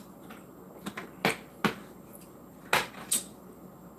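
A person drinking from a plastic bottle, making short, sharp gulping clicks. Three come about half a second apart, then two louder ones follow about a second later.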